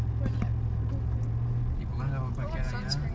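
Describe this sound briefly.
Car engine and road rumble heard from inside the cabin as the car drives slowly.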